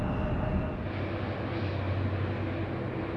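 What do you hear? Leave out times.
Jet airliner engines running steadily.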